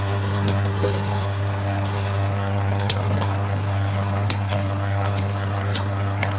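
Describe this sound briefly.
Diesel engine of a John Deere 6125 tractor idling steadily.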